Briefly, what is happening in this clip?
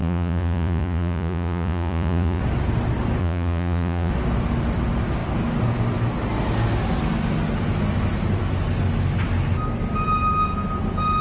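A vehicle's reversing alarm beeping in an even on-off pulse over the low running of a heavy engine.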